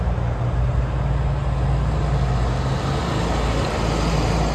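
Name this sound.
truck engine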